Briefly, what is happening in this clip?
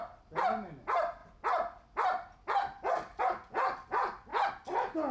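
A dog barking.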